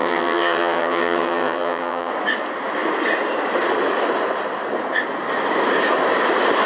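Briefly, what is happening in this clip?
Freight train of autorack cars rolling past at close range: a steady rumble of steel wheels on rail, with scattered light clicks and clatter from the wheels and cars.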